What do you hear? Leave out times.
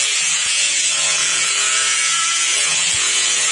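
Flexible-shaft rotary tool running a small drum bit against a Suzuki RGR 150's metal crankcase half, a steady grinding noise over the tool's low motor hum.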